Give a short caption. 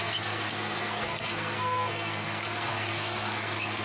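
New Holland T6050 tractor's six-cylinder diesel running at a steady speed, heard from inside the cab. Brief short beeps sound now and then over the engine.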